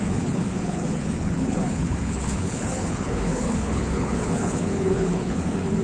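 A steady low rumbling background noise that stays even in level throughout, with no distinct knocks or clicks.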